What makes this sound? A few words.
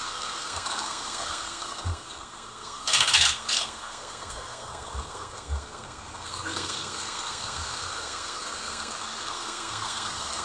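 slot car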